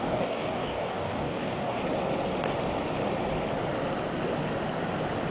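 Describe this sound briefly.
Shallow, partly ice-covered creek running steadily over its bed.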